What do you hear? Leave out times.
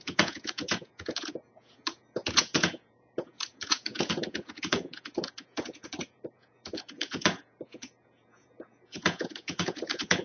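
Typing on a computer keyboard: runs of quick keystrokes broken by short pauses, as a sentence is typed out word by word.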